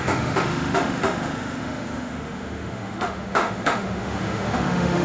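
Rapid, evenly spaced tapping at about three strikes a second, which stops about a second in; three more taps follow around three to three and a half seconds in.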